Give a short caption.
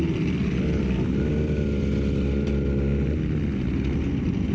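Sport motorcycle engine running at road speed under a steady rush of wind, its pitch rising and falling several times as the throttle opens and closes.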